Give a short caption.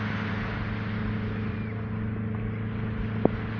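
A steady low engine drone over a wash of beach noise.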